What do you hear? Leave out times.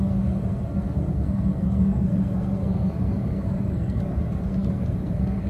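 Steady low rumble and hum of a large, high-roofed hall's background, with a constant low tone running through it.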